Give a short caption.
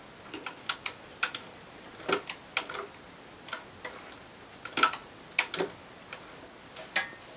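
Pfaff sewing machine stitching.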